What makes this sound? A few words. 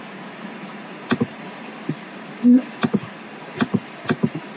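computer mouse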